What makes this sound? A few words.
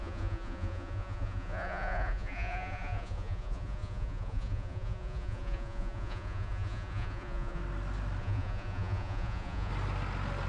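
sheep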